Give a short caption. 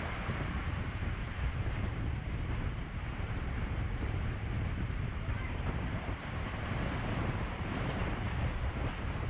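A violent squall with winds over 60 knots and driving rain, the wind battering the microphone with a steady, heavy rumble.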